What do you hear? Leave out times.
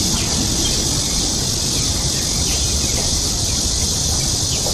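Steady, high-pitched insect chorus, continuous and unchanging, over a low background rumble of outdoor ambience.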